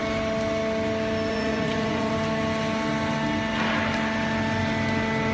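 Hydraulic horizontal baler for waste cardboard (OCC) running, its motor and hydraulic pump giving a steady whining hum. A short hiss comes about three and a half seconds in.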